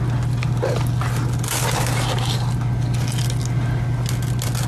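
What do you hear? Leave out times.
Tongs clicking and scraping against a speckled enamel roasting pan, with soft wet handling noises as raw steaks are turned over.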